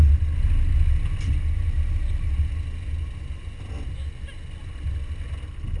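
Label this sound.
wind noise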